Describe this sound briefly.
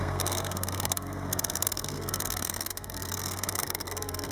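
Road roller's engine running steadily.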